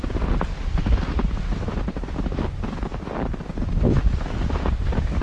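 Wind buffeting the microphone, an uneven low rumble with scattered short clicks and knocks; the rumble drops away near the end.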